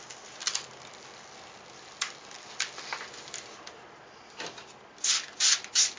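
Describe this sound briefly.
Trigger spray bottle misting soapy water onto the back of a vinyl decal in quick runs of three to five squirts, repeated several times. In between, a soft rubbing as the paper backing is peeled off.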